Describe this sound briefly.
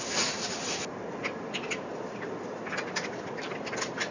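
Dry rice paper crinkling as it is handled and folded around a slice of raw pork belly on a wooden cutting board.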